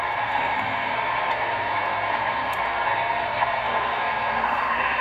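Steady radio static hiss from a CB transceiver's loudspeaker, an even rushing noise with no signal on it.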